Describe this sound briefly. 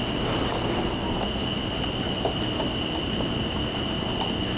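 Steady chorus of night insects such as crickets: a continuous high-pitched trill that does not let up.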